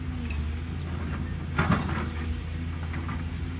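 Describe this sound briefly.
JCB tracked excavator's diesel engine running steadily while it loads soil into a dump truck.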